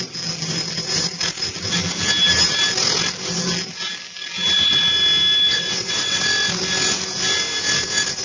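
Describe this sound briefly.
Automatic face-mask production machinery running: a dense mechanical clatter with steady high-pitched whining tones.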